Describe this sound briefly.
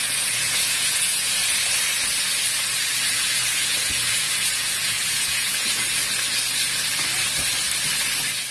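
Pork chops frying in hot oil in a cast-iron skillet.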